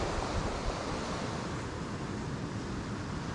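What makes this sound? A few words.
ocean surf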